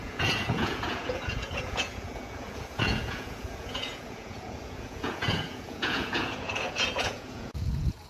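Construction-site metal clanking: about ten irregular sharp metallic clanks and knocks over a low steady rumble.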